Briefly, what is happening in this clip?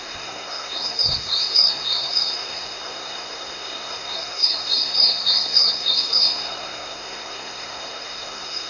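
A small songbird singing a repeated phrase of four or five high, arched notes.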